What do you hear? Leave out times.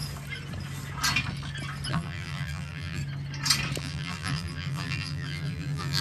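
Percheron draft horse team walking in harness pulling a wooden-wheeled wagon: scattered clinks and rattles of harness and trace chains and the wagon, with hoof falls.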